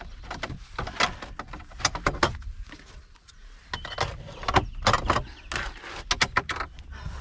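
Boat oars being laid into a car boot under an outboard motor: a run of irregular knocks and clatters, with the busiest stretch between about four and a half and six and a half seconds in.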